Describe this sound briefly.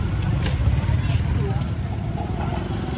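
Busy street ambience: a steady low rumble of motorbike and traffic noise, with people talking over it.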